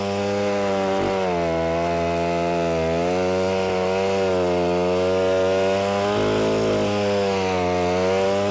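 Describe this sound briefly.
Alpine Magnum trencher's Stihl two-stroke powerhead running hard under load as its cutter wheel digs through soil. The engine note wavers up and down continuously as the load changes.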